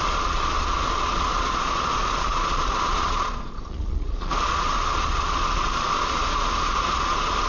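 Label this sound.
car wash spray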